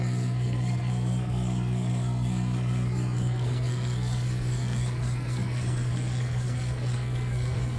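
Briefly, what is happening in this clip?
Swaraj 855 tractor's three-cylinder diesel engine running loud and steady at constant speed, heard close up from the driver's seat on the move.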